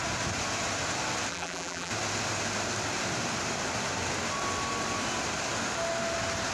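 Heavy rain falling on the station's roof canopy and platform, a steady hiss, with a couple of faint short tones in the background.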